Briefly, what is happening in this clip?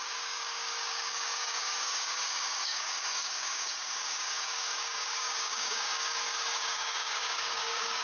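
Wood router on a CNC machine running and cutting through a pine board, a steady high whine over a rushing cutting noise.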